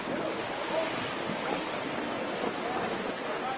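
Steady rush of choppy canal water with wind on the microphone, and indistinct voices talking in the background.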